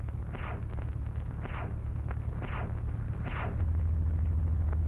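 Aircraft engine droning steadily on an early sound-film soundtrack, louder about four seconds in, with a hissing swell about once a second.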